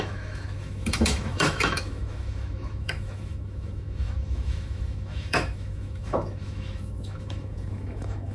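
Metal spoons clinking and scraping against a plate and serving platter as rice and chicken are served: a quick cluster of sharp clinks about a second in, then a few single clinks spread through the rest.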